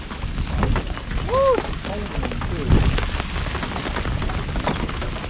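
Rain pattering on the boat and the microphone: many small ticks over a low rumble, with a single thump about two and a half seconds in.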